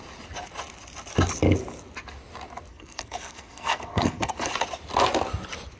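Clear plastic clamshell blister packaging being handled, crinkling and clicking in a few short bursts.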